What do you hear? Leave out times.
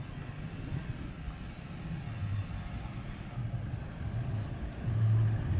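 Street traffic noise.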